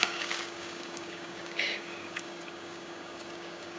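Hands pressing and arranging sauce-coated marinated chicken wings in a glass baking dish: faint wet squelches and small clicks, with a short hiss a little under two seconds in. A steady low hum runs underneath.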